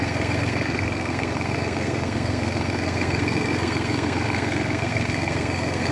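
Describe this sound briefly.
Car alternator with very worn bearings giving a steady high whine at its pulley over the engine idling: excessive bearing wear, a sign the alternator could fail at any time.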